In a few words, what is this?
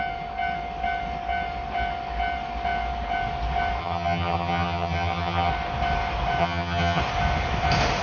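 railroad crossing bell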